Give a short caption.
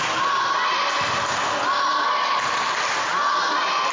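Volleyball thuds echoing in a sports hall: the ball bounced on the court floor and struck by players' hands and forearms during a rally. A steady high tone sits underneath.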